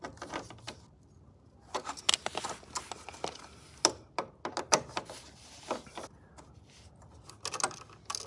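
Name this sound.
screwdriver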